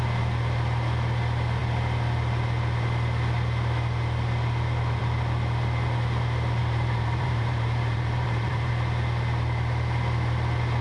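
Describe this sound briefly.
Single piston engine and propeller of a light plane running steadily in flight, heard from inside the cockpit as a loud, even, deep drone.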